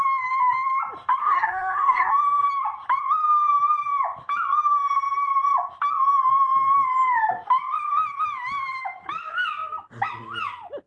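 Small dog howling: a string of long, wavering howls on one high pitch, each lasting about a second and a half, breaking into shorter, choppier yelps and whines near the end before stopping.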